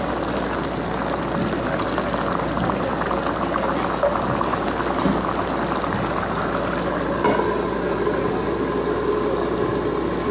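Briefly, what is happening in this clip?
Stainless steel ladle stirring a large pot of simmering beef congee.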